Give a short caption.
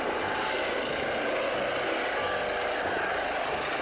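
Eurocopter EC135 twin-turbine air ambulance helicopter hovering low: a steady rush of rotor and engine noise with a thin high whine over it.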